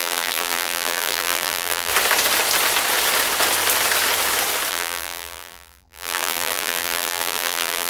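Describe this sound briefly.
Rain falling steadily, a dense even hiss with scattered small drop ticks.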